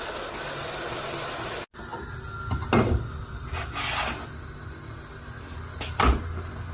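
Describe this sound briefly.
Wooden spoon stirring a thick curry in a non-stick pot over a low, steady sizzling hiss, with a handful of sharp knocks spread through.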